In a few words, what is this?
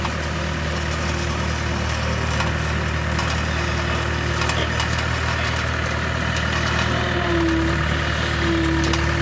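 road roller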